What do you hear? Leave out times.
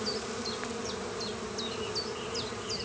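Honeybees humming at a busy hive entrance.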